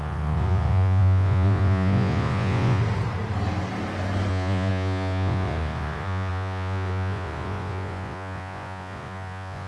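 A passing road vehicle: a low engine rumble that swells about half a second in and slowly fades away.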